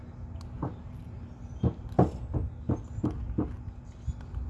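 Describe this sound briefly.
A fillet knife clicking against a metal diamond-plate board as a fish is cut up.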